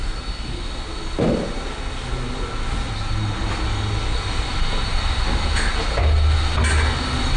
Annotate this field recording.
During the Occupy Brussels movement, this building was a camp provided by the city. Abandoned Universsity, this is a walk in the library, and a water leak.